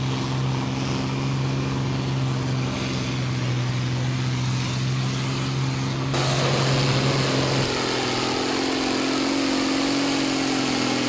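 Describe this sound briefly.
Farm tractor's diesel engine running hard at steady revs as it drags a weight-transfer pulling sled, belching black smoke.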